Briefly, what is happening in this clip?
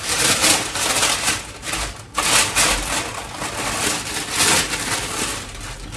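Baking parchment paper rustling and crinkling in irregular bursts as a sheet is pulled off the roll and smoothed out flat.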